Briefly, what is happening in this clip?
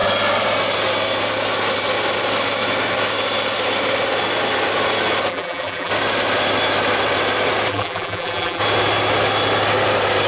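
CAT Challenger MT865C tracked tractor's Caterpillar C18 diesel working steadily under load, pulling a Väderstad TopDown 900 cultivator whose discs and tines cut through stubble and soil.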